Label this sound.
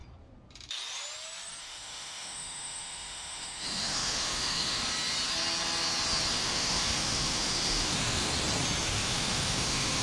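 angle grinder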